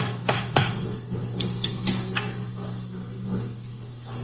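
Breaded sea bass strips sizzling as they fry in hot oil in a pan, with a quick run of sharp clicks and scrapes of a utensil against the pan in the first half, over a steady low hum.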